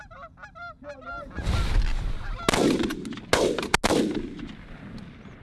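Geese honking in a quick run of short calls. Then a loud rush of noise and three shotgun shots in quick succession as hunters fire from their blinds at the passing flock.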